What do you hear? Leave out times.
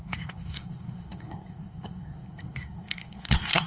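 Hands working a DEF dosing valve's wiring pigtail with a spring-loaded wire stripper.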